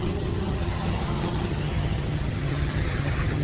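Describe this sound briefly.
Steady low rumble of car engines and road traffic.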